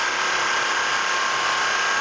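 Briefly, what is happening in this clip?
Double-needle industrial quilting machine running.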